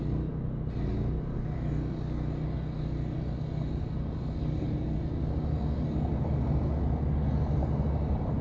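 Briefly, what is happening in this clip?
Construction site ambience dominated by a heavy machine's engine running steadily, a low rumble with a steady hum.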